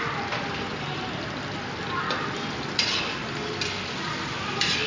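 Chilli chicken mix with freshly added green chillies sizzling in a hot pan as it is stirred, with a couple of sharper scrapes or knocks, one about three seconds in and one near the end.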